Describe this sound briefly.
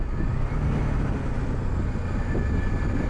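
Motorcycle engine running steadily at road speed, a steady low hum under a dense rush of wind noise.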